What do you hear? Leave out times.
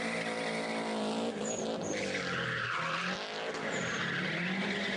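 Subaru Impreza rally car's turbocharged flat-four engine revving up and down again and again as the car slides through turns, with its tyres squealing.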